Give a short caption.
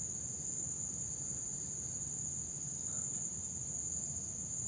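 Steady high-pitched insect chorus, a continuous shrill that never pauses.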